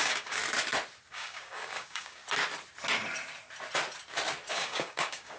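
Thin titanium stove-pipe sheet being rolled up tight by gloved hands: irregular crinkles, clicks and scrapes of flexing sheet metal, several sharp ones spread through, with quieter gaps between.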